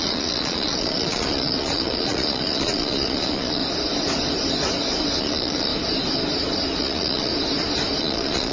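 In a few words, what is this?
insects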